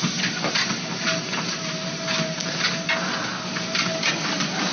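A dog's paws tapping lightly and irregularly on a moving treadmill belt, over a faint steady whine from the running treadmill that comes in about a second in.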